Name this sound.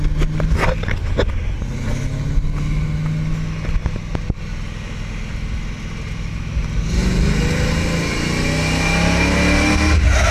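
race car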